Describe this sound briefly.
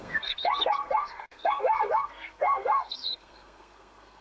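Plains zebras barking.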